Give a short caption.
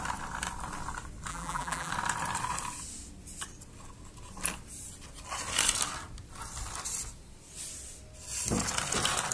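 Steel ball-bearing wheels of a homemade wooden toy truck rolling and grinding over rough concrete as it is moved by hand: faint gritty scraping in short patches, with scattered clicks and knocks.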